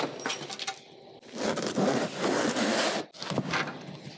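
Handling noises: a metal tool chest drawer sliding open with a few clicks, then scraping and rustling of a cardboard shipping box and its packing paper.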